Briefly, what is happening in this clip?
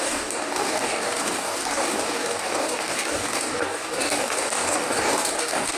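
Plastic toy vehicle wheels rolling over rough asphalt as a chain of toy trucks and cars is towed along by a ribbon: a steady rattle with many small clicks.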